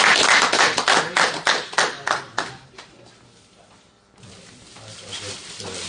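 Audience applause for a finished talk, heard as individual claps in a small room that thin out and stop about two and a half seconds in. Brief dead silence follows, then faint room noise returns near the end.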